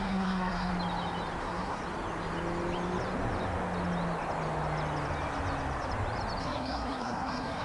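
Outdoor ambience: a steady low drone with a few held low tones that shift in pitch every couple of seconds, and faint bird chirps scattered above it.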